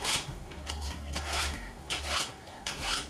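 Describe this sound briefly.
Fillet knife blade drawn repeatedly through a knife sharpener with steel and ceramic stages.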